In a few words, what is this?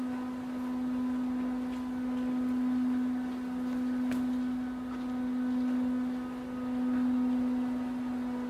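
ship machinery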